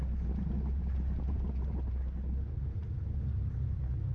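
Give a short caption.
Off-road vehicle driving slowly along a rough dirt trail: a steady, loud low engine rumble with rough noise from the vehicle jostling over the ground.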